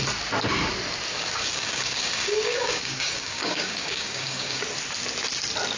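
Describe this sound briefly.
Fish steaks frying in hot oil in a frying pan, a steady sizzle, broken by a few sharp clatters of the spatula and plate.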